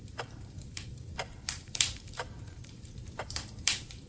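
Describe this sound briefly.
Log fire crackling: sharp pops at irregular intervals over a low, steady rumble.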